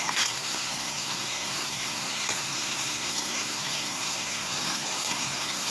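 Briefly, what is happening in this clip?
Ground meat, hotdog slices and ham sizzling in a nonstick frying pan with a steady hiss.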